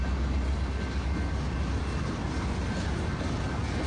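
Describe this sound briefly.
Freight cars rolling past close by.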